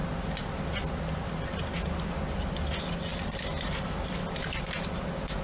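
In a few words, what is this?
plastic model kit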